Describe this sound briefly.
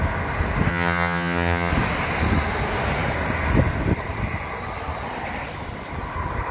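Motorway traffic passing on a wet road: tyres hissing through surface water and spray, swelling and fading as cars, vans and lorries go by, over a steady low rumble.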